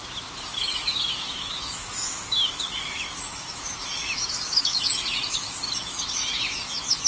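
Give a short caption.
Small birds chirping and singing without a break, many calls overlapping at once, over a faint steady background noise.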